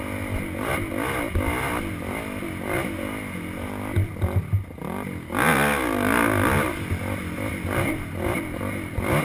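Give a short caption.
Dirt bike engine revving up and down over and over as it is ridden over rough, rutted trail, with clatter and knocks from the bike over the bumps. It heard from a helmet-mounted camera.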